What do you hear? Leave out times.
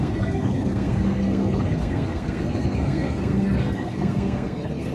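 Hong Kong Light Rail Phase 4 light rail vehicle pulling away from the terminus platform: a steady low electric hum over rumbling, with some wind on the microphone.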